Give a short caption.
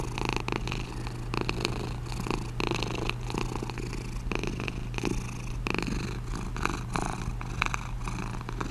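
Domestic cat purring steadily.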